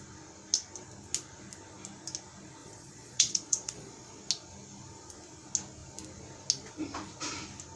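Kitchen sounds: scattered, irregular sharp clicks and light knocks over a faint steady hiss, with a short scraping clatter about seven seconds in.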